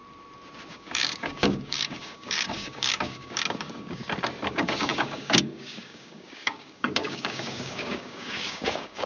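Socket ratchet on a long extension clicking in quick runs of strokes as bolts on a tractor's side grill panel are loosened, with small metal knocks between runs.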